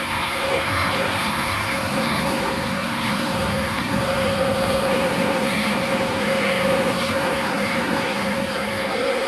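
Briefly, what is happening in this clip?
Vacuum cleaner running steadily: a constant motor whine at one pitch over a rushing of air.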